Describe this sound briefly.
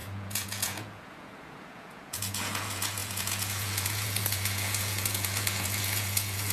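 Stick (arc) welding on steel.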